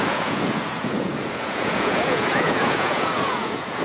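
Ocean surf washing steadily onto the beach, with wind rumbling on the microphone and faint voices in the background.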